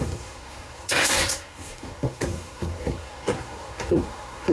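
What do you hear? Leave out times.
Workshop handling sounds on a wooden cabinet frame.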